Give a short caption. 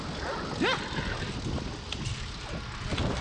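Steady low rumble of wind buffeting the microphone and bicycle tyres rolling on asphalt, from a fixed-gear bike being ridden along a street.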